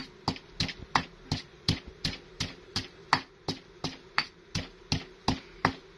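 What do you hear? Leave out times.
Wooden pestle pounding in a stone mortar, crushing red chillies into a paste.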